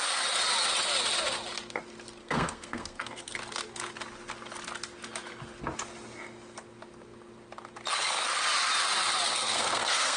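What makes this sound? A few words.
power screwdriver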